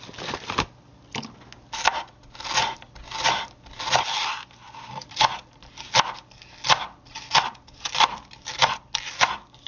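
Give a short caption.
Kitchen knife cutting vegetables on a wooden cutting board.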